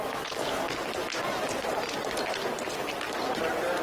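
Footsteps of several people on a hard terminal floor: irregular, overlapping short clicks, several a second.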